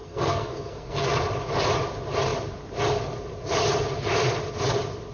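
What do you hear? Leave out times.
Four-coupled (0-8-0) forest-railway steam locomotive working under steam.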